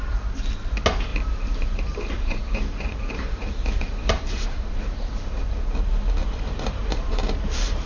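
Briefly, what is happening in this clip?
Small hand chisel cutting into a wooden printing block: a scatter of short, irregular clicks and scrapes as the blade bites and is pushed through the wood, over a steady low hum.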